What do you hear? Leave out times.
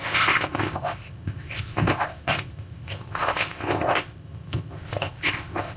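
Pages of a large, heavy encyclopedia being turned and handled: irregular papery rustles with a few sharp taps, over a faint steady low hum.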